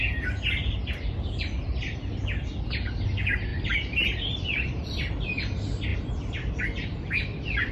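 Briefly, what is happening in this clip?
Dawn chorus: many birds chirping and calling over one another in a dense, continuous stream of short high chirps.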